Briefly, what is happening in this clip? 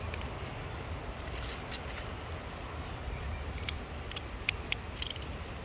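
A cat crunching dry kibble, heard as scattered crisp crunches, over a steady low background rumble.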